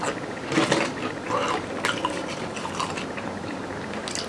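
Soft, wet chewing and mouth sounds, with a few faint clicks.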